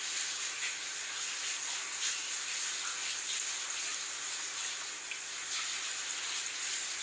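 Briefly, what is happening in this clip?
Steady trickle of water in an aquarium, with a faint steady hum under it and a few light taps.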